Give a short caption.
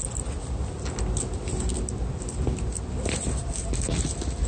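Scattered sharp clicks and small knocks of loose stones as a tortoise clambers over rocky ground, its shell and claws scraping the rock.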